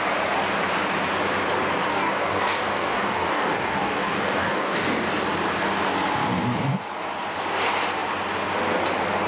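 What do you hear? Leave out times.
Kiesel KMC 600 demolition excavator's Isuzu six-cylinder diesel running steadily under load as the long boom moves.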